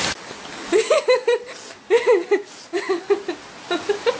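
A woman giggling in four short bursts of laughter. A heavy rain hiss cuts off abruptly just after the start.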